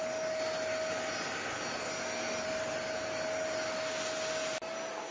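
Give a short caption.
Vacuum cleaner running steadily, a constant whine over a rushing hiss as its floor nozzle is pushed back and forth over a rug.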